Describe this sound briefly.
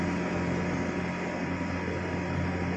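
Steady electrical hum and drone of powered machine-shop equipment.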